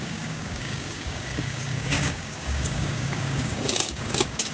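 A steady low mechanical drone like an idling engine, with a few sharp metallic clicks near the end as the cast-iron pump casing is seated onto the submersible motor.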